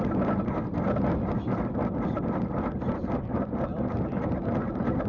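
Steady road and tyre noise of a car driving on a highway, heard from inside the cabin through a dashcam's microphone, with many small knocks and rattles throughout.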